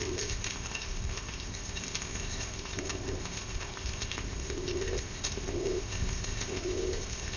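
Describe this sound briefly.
Ringneck doves cooing.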